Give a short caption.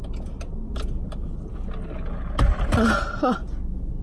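Close-miked eating sounds: small clicks and crackles of chewing and handling food over a steady low hum.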